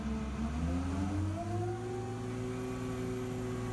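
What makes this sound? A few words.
crane engine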